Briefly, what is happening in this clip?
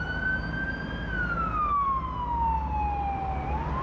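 Police car sirens.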